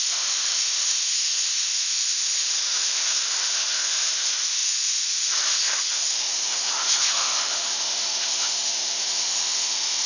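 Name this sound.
blowing air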